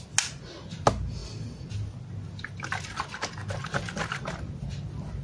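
A plastic seal being handled and peeled on a spray bottle's nozzle: a few light clicks, then a run of soft crackling crinkles through the middle.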